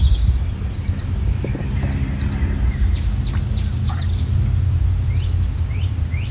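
Wild birds chirping: a quick run of short, falling high notes near the middle, then thin high calls near the end, over a steady low background rumble.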